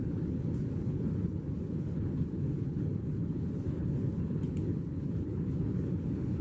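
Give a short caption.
Steady cabin roar of an Airbus A321 in flight, heard from a window seat over the wing: engine and airflow noise, deep and unchanging.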